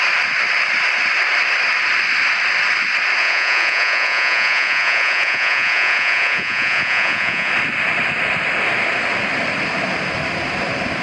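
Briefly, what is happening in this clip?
Boeing 737-800's CFM56-7B turbofan engines at takeoff thrust: a steady jet roar through the takeoff roll and climb-out.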